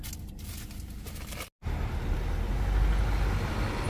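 A camper van driving, heard from inside the cab: steady low engine and road rumble starting suddenly about two seconds in, after a brief quieter stretch.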